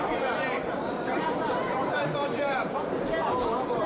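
Spectators' chatter: many voices talking over one another, with no single voice standing out.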